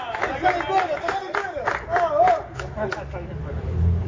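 A group of men calling out and cheering over scattered hand claps. About three seconds in, a low steady engine hum starts up underneath.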